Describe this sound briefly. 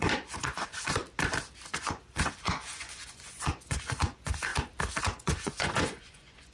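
Tarot cards being shuffled by hand: a faint run of quick, irregular card clicks and rustles.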